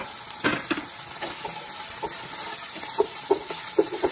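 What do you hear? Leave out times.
Strips of chicken frying in hot oil in a nonstick pot, sizzling steadily while being browned, stirred with a wooden spoon that gives scattered short taps and scrapes against the pot.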